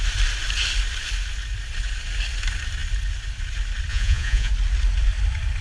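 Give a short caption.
Skis scraping and hissing over packed snow, louder in surges, with a steady low rumble of wind buffeting the action camera's microphone.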